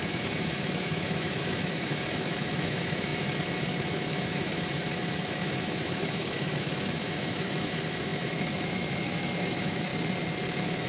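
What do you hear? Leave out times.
Helicopter engine and rotor heard from inside the cabin: a steady drone with a thin, high, constant whine on top.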